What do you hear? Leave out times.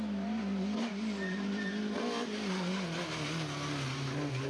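Rally car engines run hard at full throttle, their pitch rising and falling with gear changes and lifts through the corners.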